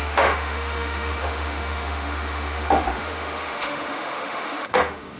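Electric coffee machine humming steadily, stopping about two and a half seconds in, with three short knocks.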